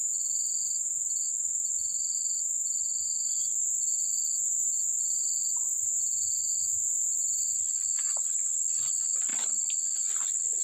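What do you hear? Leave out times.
Insects chorusing.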